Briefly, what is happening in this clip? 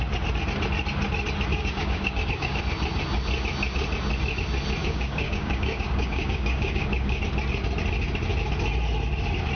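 Lifted square-body pickup truck's engine running at low speed as the truck rolls slowly by: a steady low rumble, with no revving.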